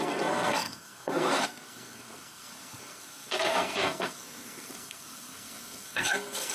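Diced onion scraped off a plastic chopping board into a stainless steel saucepan and pushed around in the pan with a utensil, in a few short scraping strokes with pauses between.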